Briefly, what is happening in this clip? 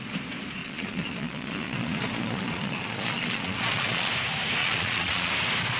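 Steam locomotive running hard.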